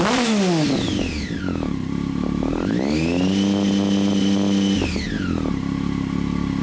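Triumph Street Triple R's 675 cc inline-three engine revved through Arrow slip-on silencers: the revs fall from a throttle blip to idle, rise again about three seconds in and hold for about two seconds, then drop back to a steady idle.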